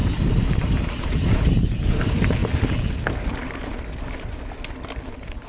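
Mountain bike riding fast down a dirt and grass trail: wind buffeting the microphone with a loud low rumble, plus scattered clicks and rattles from the tyres and bike over the rough ground. The rumble eases in the second half as the trail flattens.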